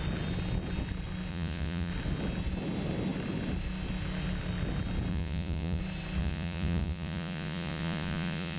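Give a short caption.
Drone's electric motors and propellers droning steadily, heard close up: a constant low hum with higher tones and a thin high whine above it, over an uneven low rumble.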